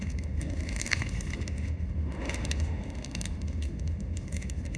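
Hands kneading and stretching Play-Doh Super Cloud slime packed with tiny foam beads, giving faint squishes and crackles, with a few sharper crackles about a second in and again a little after the middle.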